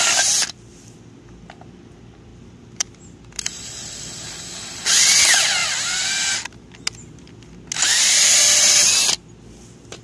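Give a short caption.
Handheld power drill boring holes through a plastic milk crate, run in six short bursts with the motor whine rising and falling in pitch as the trigger is squeezed and released, with small clicks between runs.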